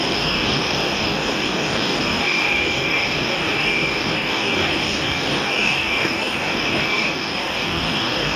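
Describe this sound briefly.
Jet airliner engines running at taxi power: a steady rush of noise with a thin high whine on top.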